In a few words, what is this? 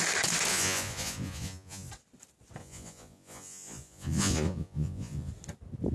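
rifle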